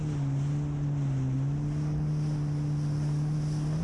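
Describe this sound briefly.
Jet ski engine running hard through breaking surf, its pitch dropping and rising several times as the throttle is eased off and opened again over the waves, with rushing water and wind on the microphone.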